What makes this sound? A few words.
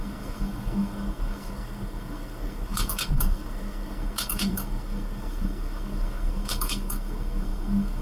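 computer mouse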